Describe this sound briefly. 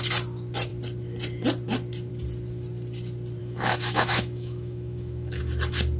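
A small handheld nail tool scraping and rubbing against a polygel fingernail in many short, irregular strokes.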